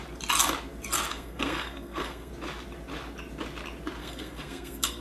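Kettle-cooked potato chip crunching as it is chewed: hard, crisp crunches about twice a second, loudest in the first second or two and then fading, with one more sharp crack near the end.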